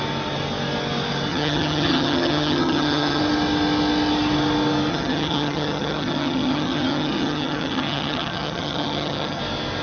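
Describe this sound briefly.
Tacchella 1623U cylindrical grinder running: a steady machine hum with several held tones from its motors.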